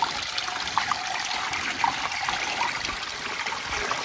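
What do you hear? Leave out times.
Small spring-fed stream trickling over rocks, with water running into a soft plastic water bladder held under the flow.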